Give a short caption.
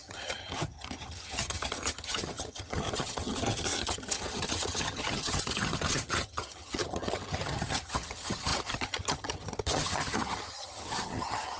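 Plastic shrink-wrap being torn open and crinkled off a boxed card-game deck: a long run of irregular tearing, rustling and sharp crackles.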